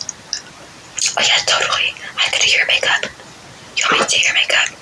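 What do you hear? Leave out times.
Soft whispering in a few short phrases with pauses between them.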